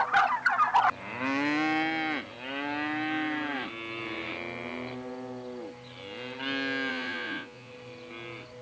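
A turkey gobbles once, a fast rattling call. Then cattle moo, about six long calls that rise and fall in pitch, some overlapping as if from more than one animal.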